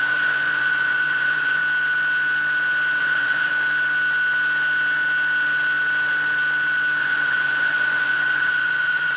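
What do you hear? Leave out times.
Electric motor and propeller of an FPV model aircraft, picked up by its onboard camera: a steady high whine that holds one pitch at constant throttle, over an even rushing noise.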